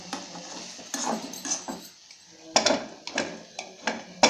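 Metal cookware being handled: a string of clinks and scrapes of metal on metal, with a short lull about halfway through and the sharpest clink near the end.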